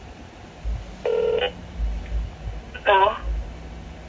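Cordless phone handset on speaker while a call is being placed: a short steady beep about a second in, then a brief wavering voice around three seconds in, with low bumps from handling.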